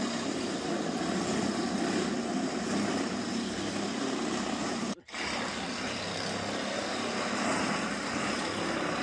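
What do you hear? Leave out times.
A DeWalt cordless drill driving a metal shear attachment, running steadily as it cuts through a corrugated steel roofing panel.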